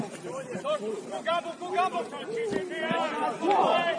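Several voices shouting and calling across an outdoor football pitch, distant and indistinct. There is a single sharp knock right at the start.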